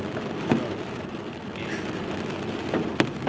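Rain falling on a car, heard from inside the cabin: a steady hiss with a few louder, sharper drop strikes, several of them in the second half.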